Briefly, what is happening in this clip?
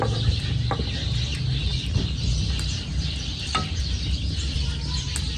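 Birds chirping steadily in the background, with a few sharp clicks and knocks of cooking utensils.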